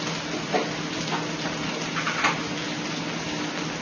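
Sliced potatoes frying in oil with onion and garlic on high heat: a steady sizzle with a few crackles and pops, the loudest cluster about two seconds in, over a faint low hum.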